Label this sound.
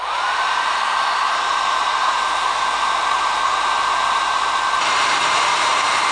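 hair dryer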